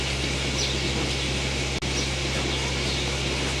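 A steady low mechanical hum with a faint even hiss, with a few faint short high chirps over it.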